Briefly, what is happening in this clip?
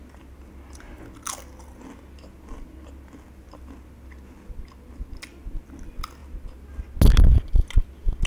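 Close-up biting and chewing of crunchy wavy potato chips.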